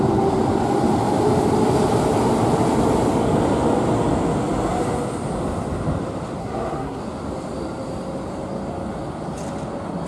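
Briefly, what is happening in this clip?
Keihan electric train pulling away and accelerating. Its traction motors whine in several tones that climb slowly and steadily in pitch over the rumble of wheels on rail.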